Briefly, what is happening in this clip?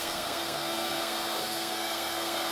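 HOMDOX 2000/2600 psi electric pressure washer running, its motor and pump giving a steady whine over the hiss of the spray hitting the side-by-side's bodywork.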